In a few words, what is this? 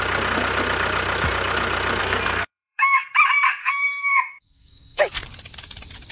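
tractor engine, rooster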